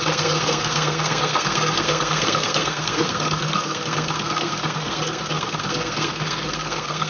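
Domestic sewing machine running steadily, stitching a seam through layered cotton fabric. It makes a steady hum over a fast, even run of needle strokes, and eases off slightly near the end.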